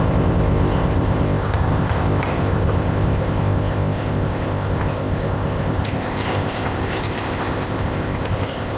花瓶岩, Hsiao Liouciou Island - Small beach
In the small coastal, Sound of the waves, Tourists, Cruise whistle
Zoom H2n MS +XY
Liuqiu Township, Pingtung County, Taiwan